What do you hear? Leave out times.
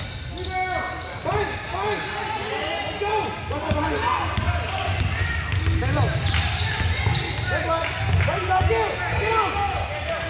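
Basketball bouncing on a hardwood gym floor, with voices echoing in a large gymnasium.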